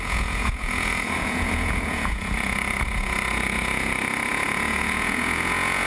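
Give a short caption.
Racing kart engine running hard under an onboard camera, its pitch falling and rising again as the kart lifts for corners and accelerates out of them.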